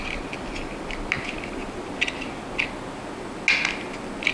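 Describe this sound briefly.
Scattered light clicks and taps of small plastic parts being handled on a workbench while an LED spotlight driver is reassembled.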